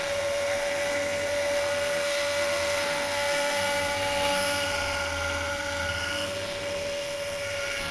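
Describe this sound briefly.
T-Rex 600 Nitro Pro RC helicopter in flight, its OS 50 Hyper nitro engine with a Hatori performance muffler running at steady high revs together with the rotors.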